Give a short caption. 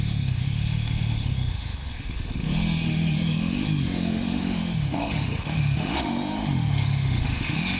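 Yamaha YZ250 dirt bike engine being ridden hard, revving up and dropping back again and again.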